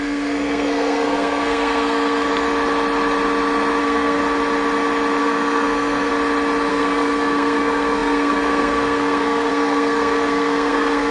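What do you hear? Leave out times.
Steady electrical hum from running equipment, made of several constant tones.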